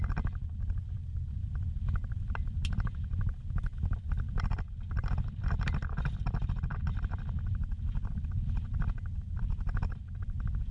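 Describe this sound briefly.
Inside a vehicle's cabin while it drives a dirt and gravel road: a steady low rumble of engine and tyres, with frequent small knocks and rattles from the rough surface.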